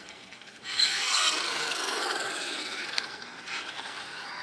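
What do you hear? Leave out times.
Traxxas Mini E-Revo VXL brushless RC truck accelerating hard in about five bursts. Each burst of motor whine slides down in pitch as the truck coasts, with tyre noise on pavement.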